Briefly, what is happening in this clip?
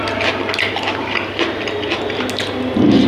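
Close-up eating sounds: wet chewing and crunching of spicy chicken gizzard-and-liver curry (pota kaleji) with rice, eaten by hand. Many small sharp mouth clicks, with a few louder bites.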